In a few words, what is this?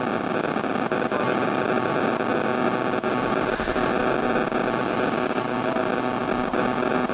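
boat engine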